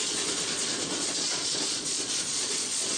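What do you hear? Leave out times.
Sandpaper worked by hand over an undercoated bicycle frame.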